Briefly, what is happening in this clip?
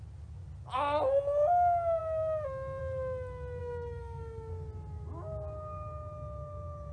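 A man howls like a wolf through cupped hands, one long howl that falls in pitch.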